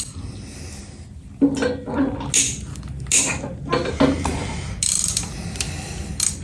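Hand ratchet clicking in short runs, with a few sharp metal clicks, as the factory connecting-rod bolts on an LS V8's rod caps are broken loose one at a time.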